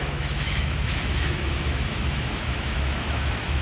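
Steady rushing noise with a low hum underneath, and a few faint knocks in the first second and a half.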